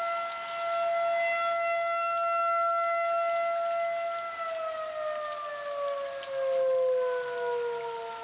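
Outdoor civil-defense warning siren sounding the all-clear after a tornado warning: a steady tone for about five seconds, then winding down in a slow falling glide. Rain patters underneath.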